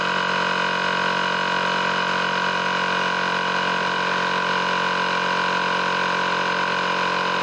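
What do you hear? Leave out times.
Portable tyre inflator pump running with a steady hum, filling a car tyre from zero pressure.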